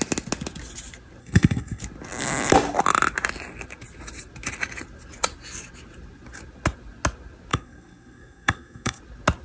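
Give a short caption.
Hands crinkling and tearing open blind-bag packaging and handling small plastic toys.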